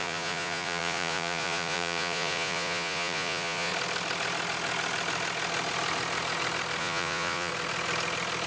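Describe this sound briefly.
2001 Dodge Ram 3500's 5.9 L 24-valve inline-six Cummins turbo diesel idling steadily.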